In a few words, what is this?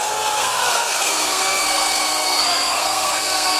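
track saw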